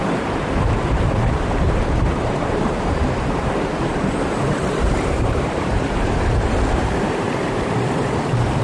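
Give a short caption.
Mountain stream water rushing steadily over a shallow rocky riffle, a continuous even wash of flowing water.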